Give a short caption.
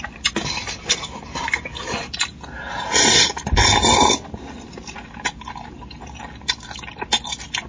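Close-up eating of instant cup noodles with chopsticks.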